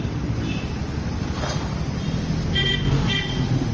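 City road traffic rumbling steadily, with short car-horn toots, two of them close together about three seconds in.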